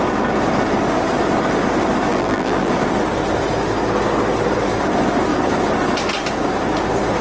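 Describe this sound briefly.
Truck-mounted crane's diesel engine running steadily under load while it lowers a suspended tank turret.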